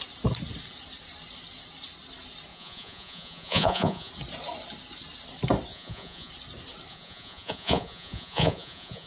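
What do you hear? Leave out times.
Chef's knife cutting an onion on a cutting board.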